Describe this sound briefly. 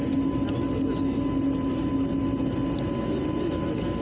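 Jet airliner's engines at climb power, heard from inside the cabin.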